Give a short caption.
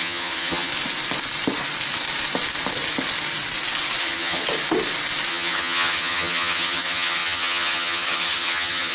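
Chopped leek and onion sizzling in oil in a frying pan, stirred with a plastic spatula, with a few light scrapes as the leek is pushed off a cutting board into the pan.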